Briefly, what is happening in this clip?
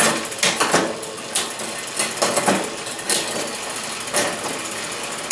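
Bicycle chain running over the rear cassette and derailleur pulleys as the drivetrain is turned.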